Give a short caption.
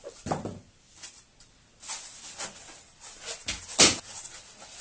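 Cardboard box and foam packing being pulled off a small amplifier.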